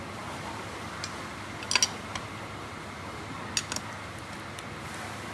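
Sharp metallic clicks of a hand wrench working the bolts of a Honda Wave RSX 110 engine's clutch cover as they are tightened down in a cross pattern: a close pair about two seconds in and another about four seconds in, with a few fainter ticks, over a steady background hiss.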